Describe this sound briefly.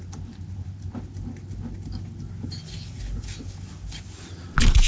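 Low steady hum with faint scattered clicks and ticks while a drill bit is worked into a milling machine's chuck by hand.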